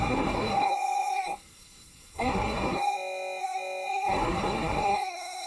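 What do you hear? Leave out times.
FLEX pager data signal at 1600 baud, a two-level frequency-shift-keyed transmission pushing out paging traffic fast.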